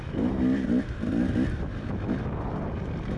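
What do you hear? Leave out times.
Dirt bike engine revving up and down over and over under changing throttle while riding a rough trail.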